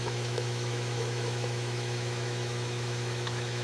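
Steady electrical mains hum, a low buzzing tone with several higher overtones, with a couple of faint clicks.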